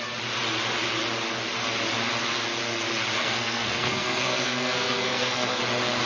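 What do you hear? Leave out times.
Agricultural spraying hexacopter drone flying overhead: a steady buzz from its six electric motors and propellers, with several pitches that waver slightly as the motors adjust speed.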